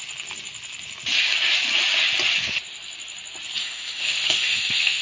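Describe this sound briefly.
Hot oil sizzling in a steel kadai as egg fries, with a metal spatula scraping and clinking against the pan. The sizzle comes in stretches that start and stop abruptly.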